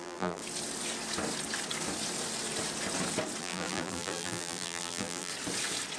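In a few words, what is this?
running water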